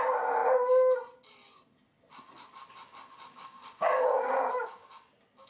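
A dog barking twice, each bark drawn out to about a second and the two about four seconds apart. Between them a quieter, rapid, even pulsing runs for about a second and a half.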